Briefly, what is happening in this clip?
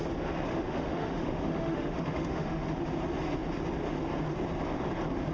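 RER commuter train running on the rails: a steady rumble with light rattling and clicking from the wheels and car.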